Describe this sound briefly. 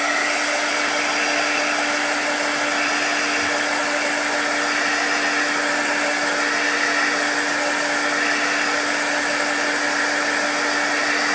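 Handheld craft heat gun blowing steadily, with a constant hum, as it dries freshly applied chalk paste.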